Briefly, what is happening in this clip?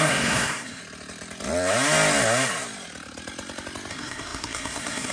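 Two-stroke gas chainsaw cutting into a tree trunk. It is throttled up to full revs in a series of bursts and drops back to idle between them.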